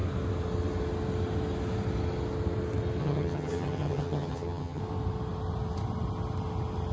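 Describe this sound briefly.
Harvest machinery running steadily, a continuous engine-like drone with a steady hum over a low rumble.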